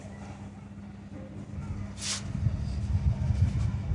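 Wind buffeting the microphone in gusts that build from about two seconds in, with a short rustle just before the gusts pick up.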